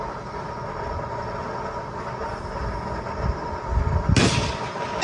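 20-inch AR-15 rifle firing two sharp, loud shots about a second apart, the first about four seconds in, over a steady background noise.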